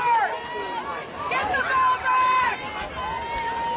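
Several voices shouting and calling out over one another, with drawn-out calls, one of them held for about a second near the end.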